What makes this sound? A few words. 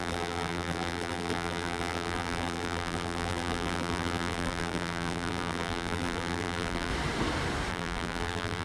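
diesel train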